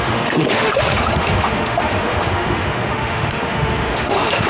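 Steady rush of water along the hull of a boat under way.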